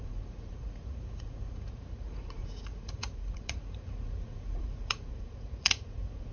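A few faint, sharp clicks and taps of a Kershaw 1620ST pocket knife's parts being handled and fitted together. They come in the second half, with the loudest a little before the end.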